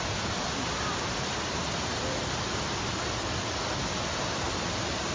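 Muddy floodwater rushing through a street in a flash flood: a steady, unbroken roar of water.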